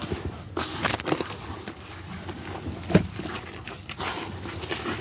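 A hand mixing wheat bran into soaked bread and water in a plastic bucket, making poultry mash. There is irregular rustling and wet scraping, with a sharp knock a little past two and a half seconds in.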